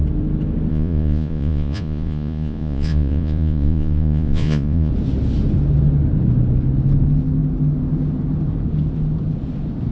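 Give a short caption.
Car driving: a steady low rumble of engine and road noise, its pitch shifting slightly with speed, with a few light clicks.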